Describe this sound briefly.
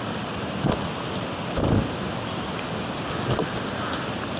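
Outdoor woodland ambience with small birds giving brief high-pitched chirps, broken by four short low thumps or rustles.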